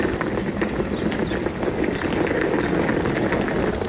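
Hurried footsteps on pavement, with the wheels of a rolling school bag rattling over the ground.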